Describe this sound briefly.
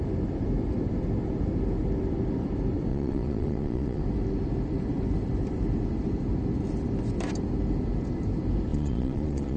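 Jet airliner cabin noise: the turbofan engines and rushing air give a steady, loud drone, heard from inside the cabin at a window seat.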